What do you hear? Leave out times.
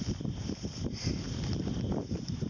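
A person walking through tall dry grass and brush, the stalks rustling and swishing at each step, with wind buffeting the microphone.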